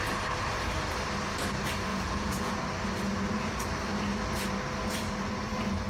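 Interior running noise of a Siemens U2 light rail car: a steady rumble with a steady hum, and a few light clicks or rattles scattered through it.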